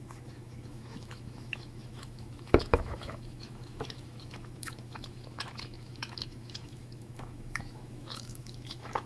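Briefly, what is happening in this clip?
Close-miked chewing of tender pork roast, with many small mouth clicks and a few louder knocks, over a steady low hum.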